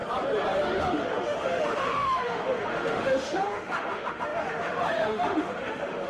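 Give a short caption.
A woman speaking into a microphone over a PA system, with the chatter of a seated crowd under it.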